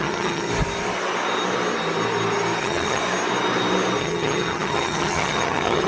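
Dyson V8 Absolute cordless stick vacuum running with its motorized brush head on carpet: a steady rushing noise with a thin high motor whine over it.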